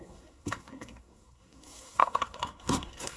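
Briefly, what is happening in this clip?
Small objects being handled and rummaged in cardboard boxes.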